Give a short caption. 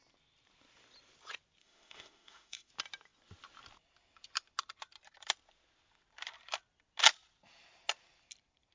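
Metallic clicks and clacks of a hunting rifle's action being handled and loaded, irregular throughout.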